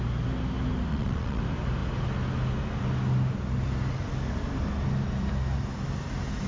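Steady low engine hum and road noise of a motor vehicle in traffic.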